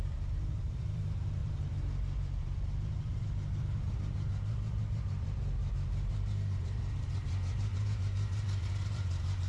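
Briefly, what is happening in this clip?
Volvo B230 2.5-litre stroker turbo four-cylinder idling steadily, a loud, even low-pitched engine note with no revs.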